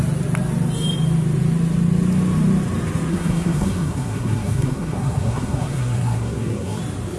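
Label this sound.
vehicle engine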